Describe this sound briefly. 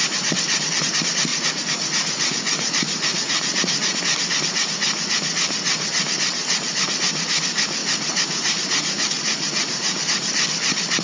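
Fire plough: a hardwood stick is rubbed rapidly back and forth along a groove in a softwood branch, making a fast rhythmic wooden scraping to make an ember by friction. A few sharp knocks of the stick stand out.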